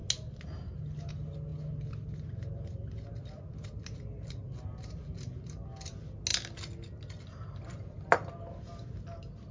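Small screwdriver clicking and scraping against the brass pilot jet and body of a Yamaha 125ZR carburetor as the jet is unscrewed. Light metal ticks are scattered throughout, with a few sharper clicks a moment in, at about six and a half seconds and at about eight and a half seconds, over a steady low hum.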